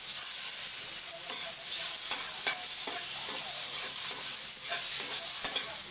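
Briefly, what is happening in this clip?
Meat and vegetables sizzling in a hot wok as they are stir-fried, the metal spatula scraping and clicking against the pan again and again.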